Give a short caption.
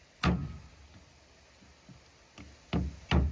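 Meat cleaver chopping raw meat on a wooden cutting board.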